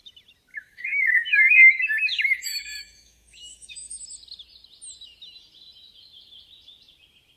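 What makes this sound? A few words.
bird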